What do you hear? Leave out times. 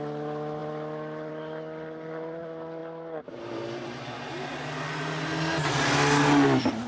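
Rally cars racing past at full throttle.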